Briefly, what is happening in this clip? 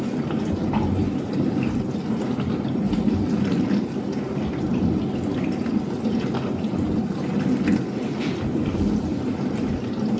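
Ariston dishwasher running its test programme: a steady sound of water rushing and splashing inside the tub, with scattered faint drips.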